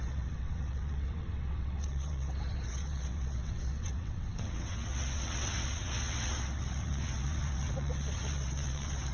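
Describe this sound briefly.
A steady low mechanical hum, like an engine or motor running, with a few faint brief rustles.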